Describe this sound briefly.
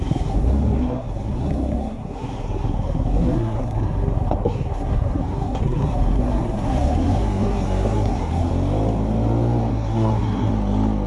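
Arctic Cat 250 ATV engine running under load in mud.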